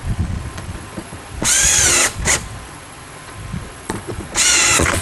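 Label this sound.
cordless drill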